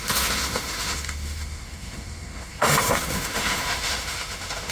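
A single sharp knock nearly three seconds in, followed at once by a lighter second knock.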